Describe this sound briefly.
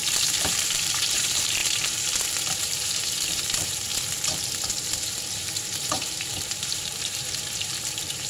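Sliced onions and garlic sizzling in hot oil in a frying pan, loudest just after the onions go in and slowly quieting, with occasional sharp clicks of a spatula stirring against the pan.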